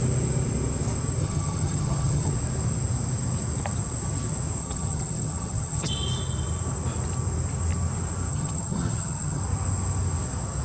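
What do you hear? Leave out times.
Steady, high-pitched buzz of forest insects, unbroken throughout.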